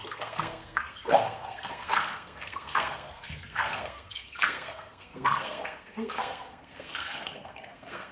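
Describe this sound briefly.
Water sloshing and splashing in a large papermaking vat, in repeated irregular surges.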